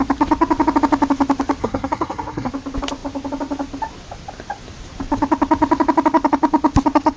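A ferret dooking: rapid clucking, about ten clucks a second. It trails off a little past halfway and starts up again louder about a second later. Dooking is the chatter ferrets make when excited or playing.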